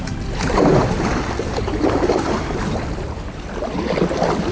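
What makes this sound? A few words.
kayak paddle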